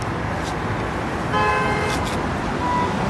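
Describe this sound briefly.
Steady low rumble of distant road traffic.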